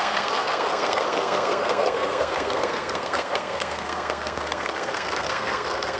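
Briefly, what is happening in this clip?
Garden-scale live-steam train passing, its coaches rolling by with the wheels clicking on the track. The sound fades as the train moves off.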